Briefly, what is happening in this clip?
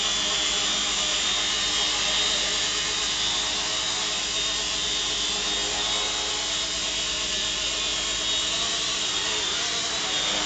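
Walkera 4#3 micro RC helicopter's electric motors and rotor buzzing steadily in hover, its main motor driven by a freshly replaced FET on the 4-in-1 controller.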